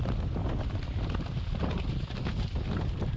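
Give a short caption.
Wind buffeting a jockey's helmet-camera microphone at a full gallop, with the racehorse's hoofbeats and irregular knocks heard through it.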